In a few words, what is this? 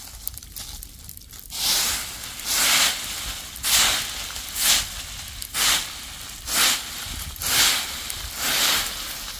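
broom sweeping leaves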